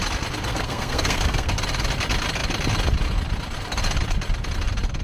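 Wooden roller coaster train climbing the chain lift hill: the lift chain and anti-rollback ratchet clatter rapidly and steadily, with wind noise on the microphone.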